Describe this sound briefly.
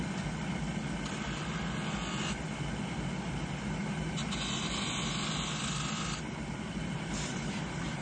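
Motor-driven grinding wheel running with a steady low hum.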